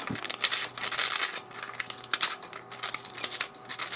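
A knife cuts through white bread held in the hand, and the crust crackles in a run of short, irregular crunches.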